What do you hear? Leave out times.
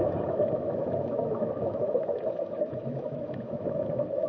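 Underwater ambience as heard while diving.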